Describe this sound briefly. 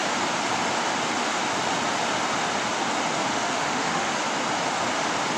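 A river in flood, its muddy water rushing steadily over rocks and gravel bars.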